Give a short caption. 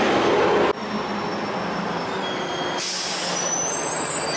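A CCC LET2 garbage truck running on the street as it pulls up and works its Heil Rapid Rail automated side arm at a cart, with high squeals from its brakes.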